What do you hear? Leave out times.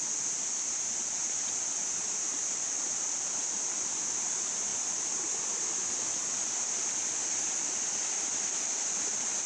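Small forest stream rushing and splashing down a rocky cascade in a steady flow. A continuous high trill of crickets rides over the water throughout.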